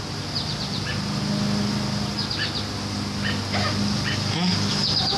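Outdoor background: short high-pitched chirps in quick runs of three or four over a low steady hum, with one sharp click about three quarters of the way through.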